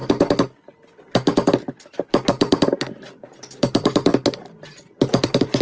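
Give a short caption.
Mallet driving a chisel into a wooden stump slab: clusters of rapid, sharp blows with short pauses between them.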